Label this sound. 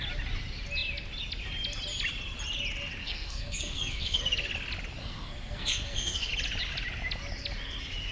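birds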